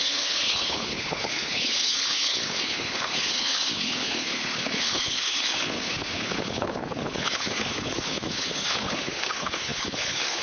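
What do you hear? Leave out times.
WEN 5662 13.5-amp electric snow thrower running with a steady motor whine that sags in pitch several times and comes back up. The motor is bogging down as the auger chews through heavy, wet snow.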